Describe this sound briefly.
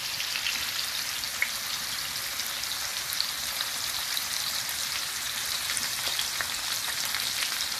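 Carrot slices sizzling as they shallow-fry in hot oil in a pan.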